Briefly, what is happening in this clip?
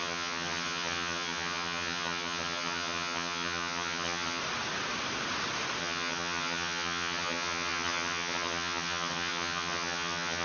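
Steady rain on a tin roof, heard from inside the building as an even hiss that does not let up.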